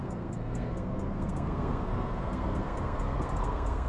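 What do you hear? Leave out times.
A BMW F30 328i's turbocharged four-cylinder engine and tyre noise, heard from inside the cabin while driving.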